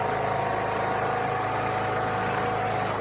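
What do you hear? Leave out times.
Richpeace automatic template sewing machine.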